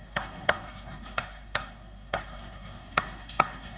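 Chalk writing on a blackboard: about eight sharp, irregularly spaced taps as the chalk strikes the board with each stroke.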